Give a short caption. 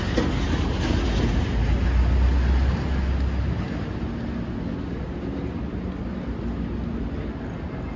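Manhattan street traffic noise: a steady wash of city sound.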